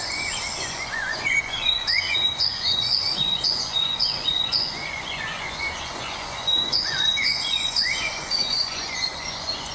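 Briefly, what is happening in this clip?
Birds chirping.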